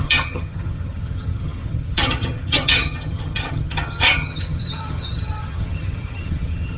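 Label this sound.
metal clinking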